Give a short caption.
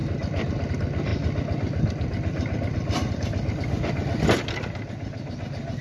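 Engine of a small farm vehicle running steadily under way, heard from its wooden cargo bed.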